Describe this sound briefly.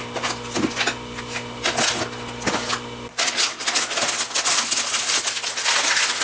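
Snack packaging and containers being handled.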